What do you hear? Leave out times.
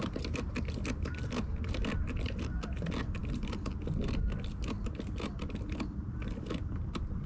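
Many small clicks and ticks of a self-tapping screw being hand-driven into fiberglass with a screwdriver, worked in a turn and backed out a turn so the screw doesn't snap.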